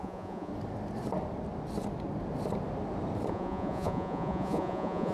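Large kitchen knife dicing an onion on a wooden cutting board: sharp knocks of the blade on the board, a couple at first, then about one every half to three-quarters of a second from about one and a half seconds in.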